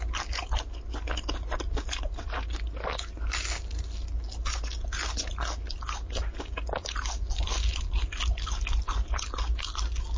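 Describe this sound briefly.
Close-miked biting, crunching and chewing of a crispy fried cake with a soft, stretchy white filling: many sharp crunches in quick succession throughout. A low steady hum runs underneath.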